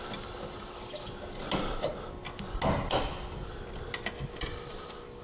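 A plastic Molex wiring connector being plugged together and wires pushed into a metal electrical junction box: a few light clicks and taps, the two sharpest a little after halfway.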